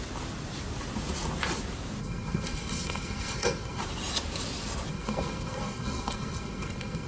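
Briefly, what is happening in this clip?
Hands handling a card box and a strip of paper on a wooden tabletop.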